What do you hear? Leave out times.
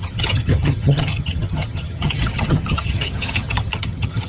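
A hamster's claws gripping and scrabbling on a textured wall as it climbs, heard as many quick, irregular clicks and scratches.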